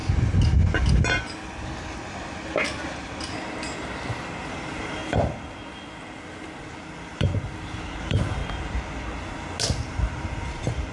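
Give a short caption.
Heavy knife chopping through goat legs, bone and all, onto a wooden log chopping block.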